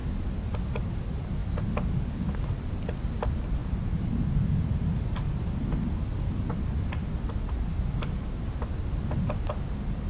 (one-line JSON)
{"title": "salveytal: geesower weg - the city, the country & me: great spotted woodpecker", "date": "2014-01-04 13:07:00", "description": "the city, the country & me: january 4, 2014", "latitude": "53.26", "longitude": "14.36", "timezone": "Europe/Berlin"}